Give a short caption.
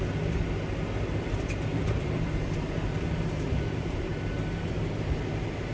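Tractor and baler working a field of straw: a steady, continuous engine drone with a faint repeated mechanical clicking over it.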